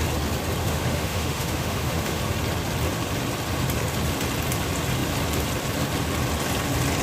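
Beef offal sizzling steadily as it is sautéed in a pan, cooking down until dry.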